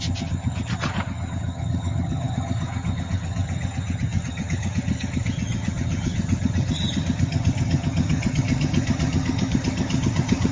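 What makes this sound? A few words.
engine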